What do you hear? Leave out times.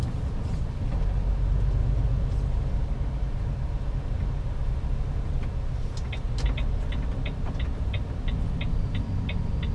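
Inside a Volvo truck cab: steady low engine and road rumble while driving slowly.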